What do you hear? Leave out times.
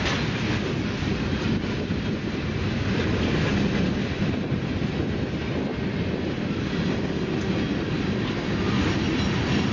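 Freight cars of a mixed train (gondolas, tank cars and covered hoppers) rolling steadily past.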